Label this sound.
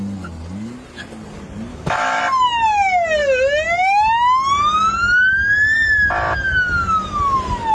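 siren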